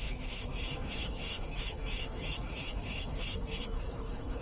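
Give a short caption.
Chorus of cicadas buzzing in a steady, high, rasping drone.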